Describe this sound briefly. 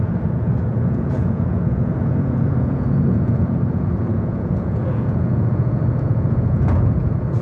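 A road vehicle driving on a highway, heard from inside: a steady low engine hum that drifts a little in pitch over continuous tyre and road noise.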